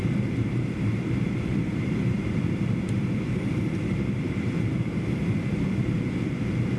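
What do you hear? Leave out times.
Cabin noise inside a Boeing 737-800 in flight, heard from a rear seat: the steady low drone of the CFM56 jet engines and airflow, with a faint steady whine above it.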